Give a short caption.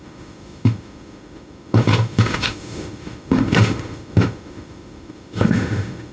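Hands handling a netted mesh bag of wooden spoons, striped twine and paper tags: irregular rustling and crinkling.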